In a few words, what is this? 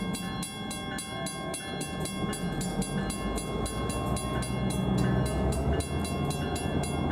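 diesel locomotive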